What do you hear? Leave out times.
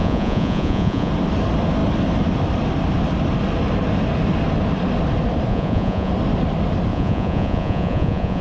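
Steady wind noise rushing over the microphone of a camera on a moving bicycle, mixed with tyre and road noise on asphalt. It is a continuous low noise with no breaks.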